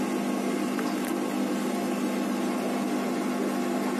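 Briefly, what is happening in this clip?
A steady low machine hum.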